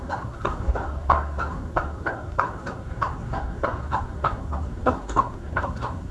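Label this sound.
clicking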